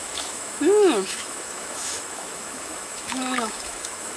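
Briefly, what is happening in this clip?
Steady high-pitched insect drone.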